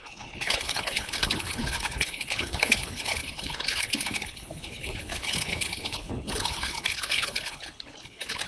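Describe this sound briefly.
Mountain bike on a forest dirt trail.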